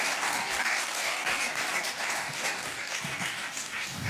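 Audience applauding, the clapping thinning and dying away near the end.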